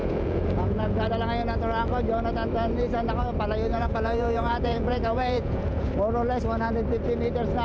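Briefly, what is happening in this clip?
Steady low rumble of wind and a motor on a camera moving along the road.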